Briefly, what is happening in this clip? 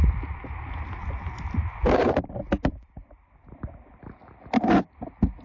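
River water splashing and sloshing.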